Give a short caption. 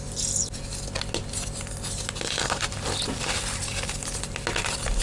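Hands crushing and crumbling wet blocks of Sports Chalk gym chalk: an irregular run of crunchy crackles.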